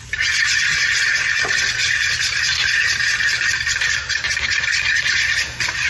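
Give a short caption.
Fork whisking raw eggs in a bowl: a fast, steady clicking and scraping of the tines against the bowl.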